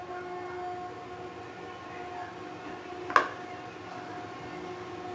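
A steady, even hum runs throughout, with one sharp tap about three and a half seconds in, a knock on the ceramic plate as a chicken drumstick is pressed into the flour coating by hand.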